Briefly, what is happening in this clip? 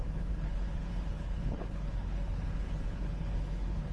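Inside a MAN NL243 CNG low-floor city bus under way: a steady low drone from its natural-gas engine, drivetrain and tyres, with a light rattle of fittings now and then.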